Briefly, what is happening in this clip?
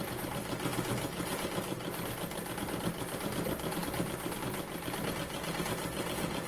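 Treadle sewing machine running steadily, doing free-motion stitching.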